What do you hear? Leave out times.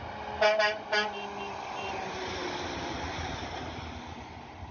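Semi-trailer race-car transporter truck passing close by.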